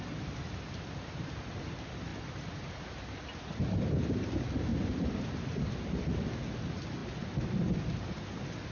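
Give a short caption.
Steady heavy rain with deep rolls of thunder.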